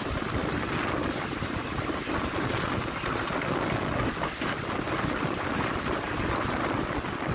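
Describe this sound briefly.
Continuous running noise of a moving train heard on board, with wind buffeting the microphone.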